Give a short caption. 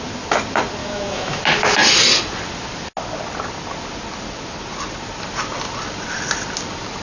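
Metal knife blade scraping and tapping against a small plastic box while scooping powder: irregular short scrapes and clicks.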